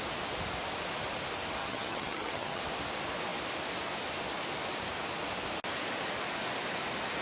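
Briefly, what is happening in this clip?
Heavy tropical downpour.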